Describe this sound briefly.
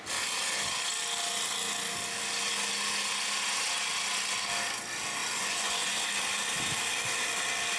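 Homemade carbide-insert turning tool cutting a block of wood spinning on a wood lathe, rounding it.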